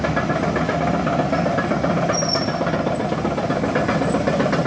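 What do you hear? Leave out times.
Komatsu PC130 hydraulic excavator's diesel engine running as the boom and arm are worked, a steady machine sound with a mechanical rattle.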